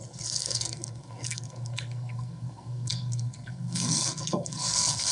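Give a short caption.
Chewing and wet mouth sounds of people eating saucy chicken wings and rice, with scattered smacks and clicks.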